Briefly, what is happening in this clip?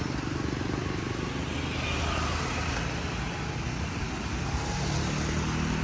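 Road traffic: motorcycles and scooters running close by, heard as a steady low engine rumble with road noise.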